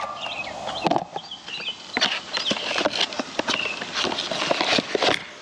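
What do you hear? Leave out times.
A string of irregular sharp knocks and clicks, some louder than others, like parts and tools being handled and set down.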